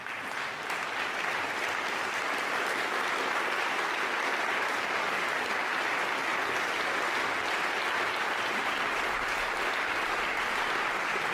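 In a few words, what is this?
audience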